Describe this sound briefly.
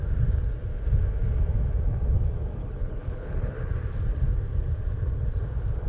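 Wind buffeting the microphone and wheels rolling over asphalt while riding, with a faint steady hum and scattered small ticks.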